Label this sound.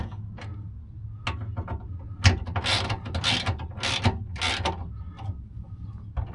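ratchet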